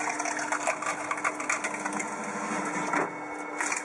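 Electric cone log splitter: the motor hums steadily while the spinning threaded cone bores into a log, and the wood cracks repeatedly. The loudest cracks come near the end as the log splits apart.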